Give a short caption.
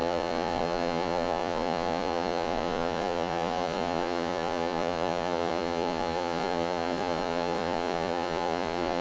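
Canister wet/dry vacuum cleaner switched on.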